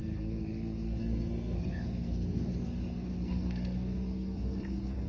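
Sikorsky UH-60A Black Hawk running on the ground with its main rotor turning slowly: a steady low rumble with a constant hum.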